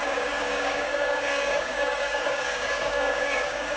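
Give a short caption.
Rotary-tool spindle of a DIY CNC router running at a steady whine, with stepper motors changing pitch as the gantry moves.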